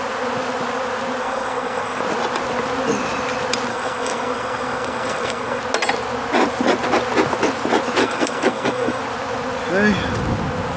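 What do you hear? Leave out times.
Honey bees flying around an opened hive, a steady droning hum of many bees.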